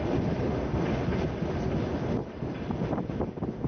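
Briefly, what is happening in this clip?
Ride noise of a DR1A diesel railcar train on the move, heard from on board: a steady rumble of wheels and running gear.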